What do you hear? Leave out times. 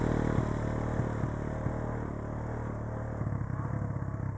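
Motorcycle engine running and easing off as the bike slows.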